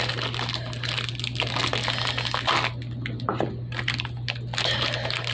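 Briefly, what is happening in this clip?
Toy packaging being pulled apart by hand: a cardboard egg-shaped shell and its paper filling crinkling and rustling without a break, with a low electrical hum under it.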